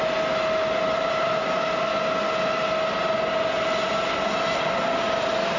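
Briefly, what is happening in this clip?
French Navy Dauphin helicopter turning its rotor on the ground, its turbine engines giving a steady high whine over a rushing noise.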